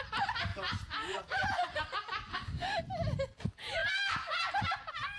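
Several people laughing and giggling, with bits of talk mixed in; near the end one voice rises into a longer, high held sound.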